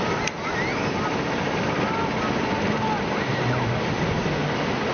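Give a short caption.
Ocean surf breaking along the beach, a steady rushing wash of noise, mixed with wind buffeting the microphone.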